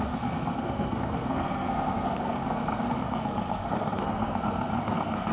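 Robart R780 seven-cylinder radial model aircraft engine running steadily at idle as the model taxis on the runway.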